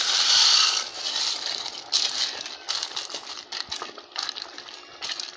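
Dry fusilli pasta tipped into a metal pot of simmering tomato sauce. A rush of pasta sliding in comes first, then scattered light clicks and rattles of pieces dropping and of the wooden spoon against the pot.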